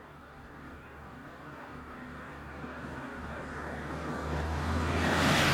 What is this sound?
Soundscapes > Nature
A car passing by on a road at close distance, creating a short doppler effect.
road, vehicle, doppler, traffic, transport, street, passing, car